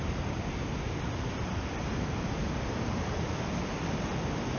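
Steady rush of ocean surf breaking on a rock jetty, mixed with wind noise on the microphone.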